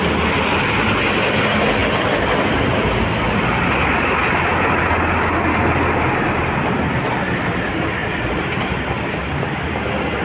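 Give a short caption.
Diesel trucks and other traffic passing close by on a road, a continuous rumble of engines and tyres.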